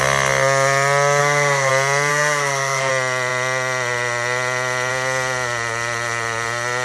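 Big chainsaw with a 36-inch bar at full throttle, cutting through a large round of hardwood. The engine pitch sags briefly about one and a half seconds in as the chain bites, then holds steady under load.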